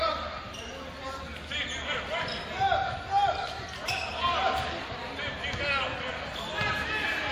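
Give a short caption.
Game sounds in a gymnasium: a basketball dribbled on the hardwood court, with players and the bench calling out and shouting.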